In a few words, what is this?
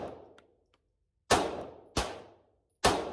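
pistol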